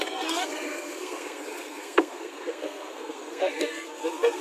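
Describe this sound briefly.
People talking over a steady background hum.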